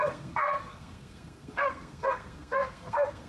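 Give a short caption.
Hunting hounds baying on the trail, giving tongue in fast runs of yelping barks while working a scent.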